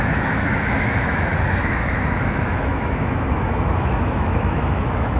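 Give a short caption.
Street traffic.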